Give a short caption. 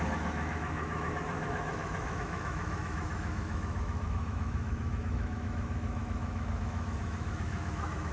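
A vehicle engine running steadily with a low, even hum.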